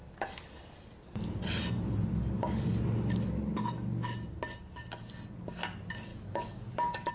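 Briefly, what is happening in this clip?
A wooden spatula scrapes and knocks crumbly roasted gram-flour laddu mixture out of a metal pan into a glass bowl.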